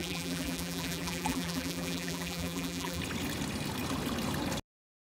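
Shallow creek water flowing and rippling over a riffle, an even rushing that cuts off abruptly near the end.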